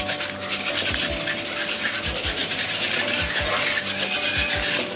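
Small electric motors and gear train of a homemade RC car running as it drives across a hard floor, a rasping whirr that stops about five seconds in.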